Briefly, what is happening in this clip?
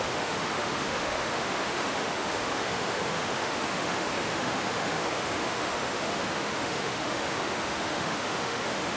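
Running water of a waterfall and a shallow rocky stream: a steady, even rush over stones, with no breaks.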